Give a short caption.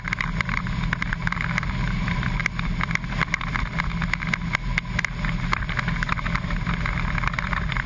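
Flat-nose school bus engine running steadily under way, heard from inside the cab, with a constant clatter and rattle of the bus body.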